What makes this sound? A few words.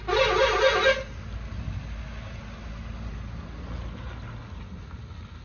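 truck horn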